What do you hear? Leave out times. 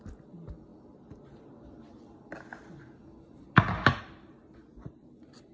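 Handling noise: scattered light taps and knocks.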